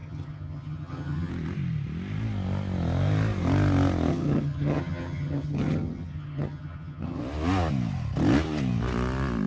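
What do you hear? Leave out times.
Several enduro dirt bikes passing one after another on a tight trail. Their engines rev up and drop back repeatedly in pitch as the throttle is worked, louder each time a bike goes by, with occasional clacks.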